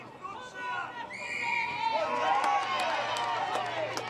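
A short, steady whistle blast about one and a half seconds in, then many voices shouting at once from players and spectators at a rugby league match, with a few sharp knocks among them.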